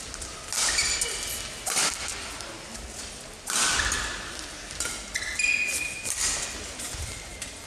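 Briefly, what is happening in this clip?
Badminton singles rally.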